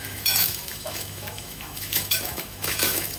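A few light clinks of cutlery against a plate, spaced irregularly, with a brief ringing clink about half a second in and a sharper one near the end.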